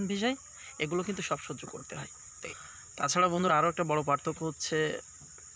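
A man talking, over a steady, high-pitched drone of insects that runs on without a break.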